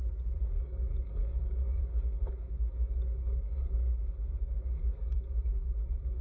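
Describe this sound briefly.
Wind buffeting a handlebar-mounted GoPro's microphone on a moving road bike: a continuous, loud, low rumble that flutters unevenly.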